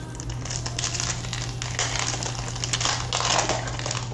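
Plastic wrapper of a Prizm Monopoly trading-card pack crinkling and tearing as it is opened by hand. The crinkles come in irregular bursts, loudest about halfway through and again near three-quarters of the way.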